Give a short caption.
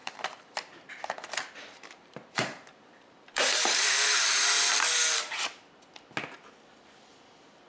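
Polaroid SX-70 camera: handling clicks as the freshly loaded film door is shut.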